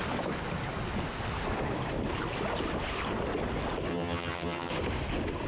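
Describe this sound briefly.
Wind buffeting the microphone over water splashing and sloshing against the hull of a plastic sit-on-top kayak as it is paddled through choppy sea.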